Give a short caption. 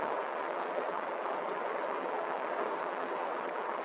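Fast-flowing water rushing steadily, an even unbroken noise with no change in strength.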